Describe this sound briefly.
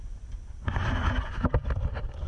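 Rumble of wind and handling on the microphone, with a rapid string of knocks and clunks against the small rowboat as the camera and gear are jostled.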